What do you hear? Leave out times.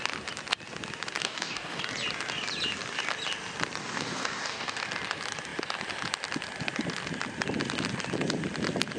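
Rain falling outdoors, with a steady hiss and irregular sharp taps of drops close to the microphone.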